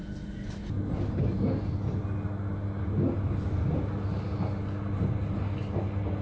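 Commuter train heard from inside the carriage: a steady low hum over a rolling rumble, growing louder about a second in, with a few short knocks on top.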